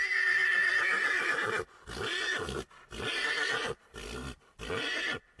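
A horse whinnying: one long high call lasting about two seconds, followed by five shorter pulses.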